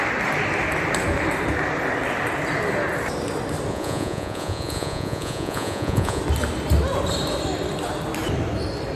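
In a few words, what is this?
table tennis ball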